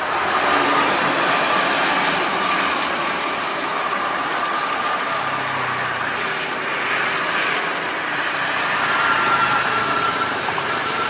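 Steady highway traffic: tyre noise and engine sound of buses and cars passing on a toll road, swelling as vehicles go by about half a second in and again around seven and a half and nine and a half seconds in.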